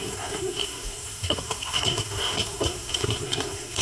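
Hard plastic parts of a small Transformers figure clicking and knocking together as it is handled, a few sharp clicks spread out and spaced apart.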